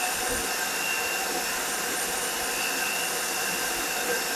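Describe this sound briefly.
Motor of a homemade boring tool running steadily with a thin, constant whine as its cutter bores into a Honda Dio scooter's crankcase.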